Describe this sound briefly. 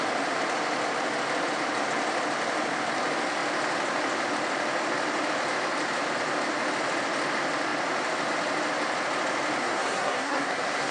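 Fire engine's diesel engine idling steadily.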